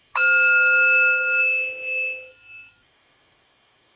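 A meditation bell struck once, ringing with several clear tones that fade away over about two and a half seconds; one of the nine bells opening the practice period.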